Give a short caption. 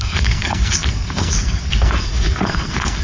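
Footsteps climbing a loose, rocky dirt path, with stones clacking and crunching underfoot in an irregular pattern over a low rumble.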